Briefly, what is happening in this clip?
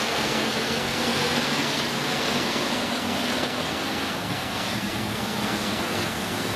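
Several dirt-track stock cars racing together around the oval, their engines running hard in a steady, overlapping drone that wavers slightly in pitch as the pack circles.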